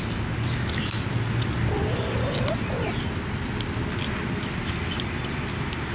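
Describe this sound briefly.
Kittens eating dry kibble from a bowl, with faint scattered crunching clicks over a steady low hum.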